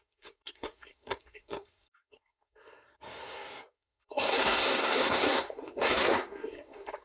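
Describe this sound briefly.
Close-up eating of ramyeon.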